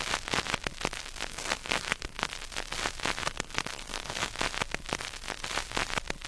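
Crackling static: a steady hiss packed with many irregular clicks and pops.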